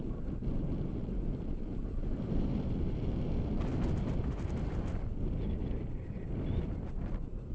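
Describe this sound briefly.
Wind rushing over the camera microphone of a tandem paraglider in flight: a continuous low rumbling buffet that rises and falls in strength.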